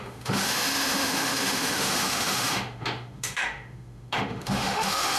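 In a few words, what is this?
impact driver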